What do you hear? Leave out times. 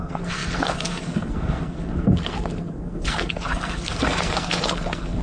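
A fish being fought and landed from a plastic kayak: scattered splashes and short knocks of gear against the hull.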